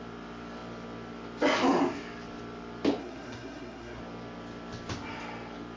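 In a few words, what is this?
drill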